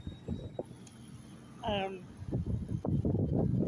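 Wind buffeting the microphone in gusts, loudest over the last second and a half, with a short hummed sound from a woman's voice about two seconds in.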